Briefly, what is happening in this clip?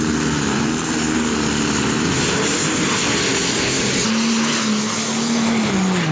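Modified pulling tractor's engine running loud and steady at high revs under load as it drags the weight sled.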